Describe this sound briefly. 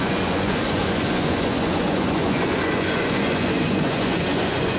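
Freight train cars rolling steadily past a grade crossing: a continuous loud rumble of steel wheels on rail with rhythmic clickety-clack over the rail joints.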